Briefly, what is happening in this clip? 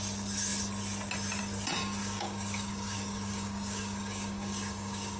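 Small electric sample coffee roaster running with a freshly charged batch of green beans tumbling in its drum: a steady hum with a rasping rustle of beans.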